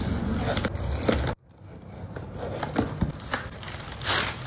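A cardboard box being opened by hand: packing tape scraped and pulled off, flaps forced open, and crumpled packing paper rustling as it is pulled out. The sound drops out abruptly for a moment about one and a half seconds in.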